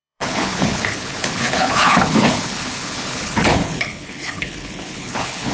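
Egg omelettes frying in oil in a pan, sizzling steadily, with several sharp knocks and scrapes of a utensil against the pan. The sound cuts in abruptly under half a second in.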